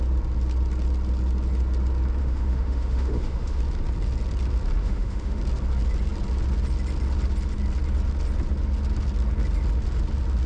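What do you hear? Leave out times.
Steady engine and tyre noise of a vehicle driving on a snow-covered road, heard from inside the cabin, with a deep low rumble.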